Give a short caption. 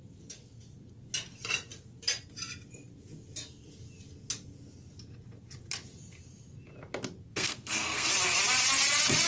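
DeWalt cordless driver backing out the screws that hold down a casement window crank operator.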